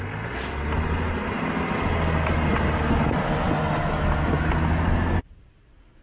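Land Rover Defender engine running at low revs while towing an off-road caravan down a sandy slope, with a few sharp clicks from the rig. The sound cuts off suddenly about five seconds in.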